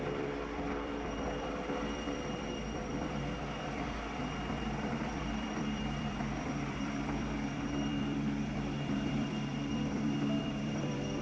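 Rescue helicopter hovering, its rotor and turbine engine running steadily with a thin high whine over the rotor noise.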